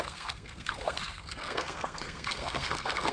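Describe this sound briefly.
Water splashing and trickling at the surface, a run of small splashes and drips.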